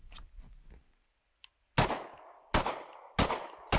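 A handgun firing four shots about two-thirds of a second apart, starting about two seconds in, each with a short ringing echo.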